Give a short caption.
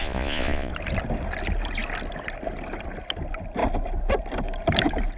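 Whitewater rushing and bubbling around a submerged GoPro camera, heard from underwater as a churning rumble with many sharp knocks and splashes.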